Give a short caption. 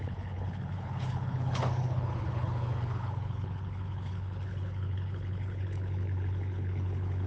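Dodge Charger R/T's 5.7-litre HEMI V8 running through a fresh muffler delete, straight-piped at idle.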